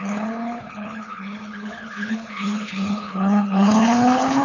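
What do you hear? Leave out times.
Nissan 350Z's V6 engine revving up again and again in quick surges while its rear tyres squeal and skid through a drift.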